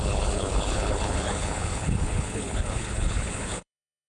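Multirotor drone hovering low overhead, its rotors giving a steady noise with a faint high whine, mixed with rumbling wind buffeting on the microphone. The sound cuts off suddenly near the end.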